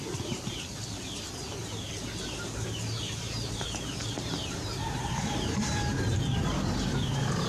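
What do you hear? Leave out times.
Chickens clucking.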